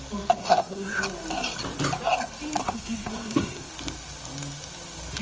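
Chopped aromatics sizzling as they fry in oil in an aluminium pot, with the clicks and scrapes of a utensil stirring against the pot. The sizzle starts suddenly just after the start.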